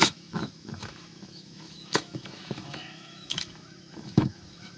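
Kitchen knife chopping through a raw peeled sweet potato and knocking on a plastic cutting board: about half a dozen sharp knocks at irregular intervals, over a faint steady low hum.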